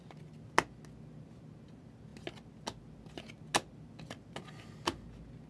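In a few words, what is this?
trading cards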